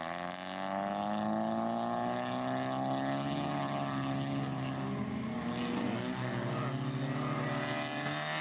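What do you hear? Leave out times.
Rally-prepared Toyota Corolla hatchback's engine revving hard and dropping back again and again as it is driven through tight turns, the pitch climbing through each gear and falling on the lift.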